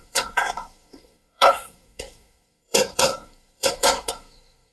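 Metal ladle clinking and scraping against a metal cooking pot as beef liver is stirred: about ten short clinks in small clusters of two or three.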